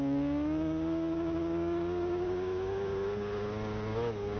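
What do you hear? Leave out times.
BMW superbike's inline-four engine running hard at high revs on track, heard from on board.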